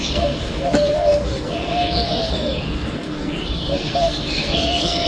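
Songbirds singing and chirping in a springtime garden, with a lower, drawn-out call that comes back several times and a low rumble underneath.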